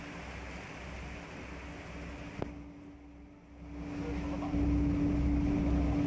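Speed-boat ferry engine running with a steady drone and low rumble, mixed with rushing water and wind. A sharp click comes about 2.5 seconds in. The sound dips for about a second, then swells back up.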